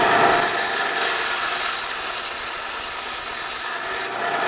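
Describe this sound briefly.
Inland DFS-100 ReefKeeper diamond band saw running continuously while coral is cut for frags.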